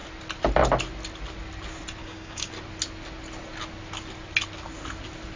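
Close-up eating sounds: scattered small clicks and smacks about one every half second to second, with a louder brief noise just under half a second in, over a faint steady hum.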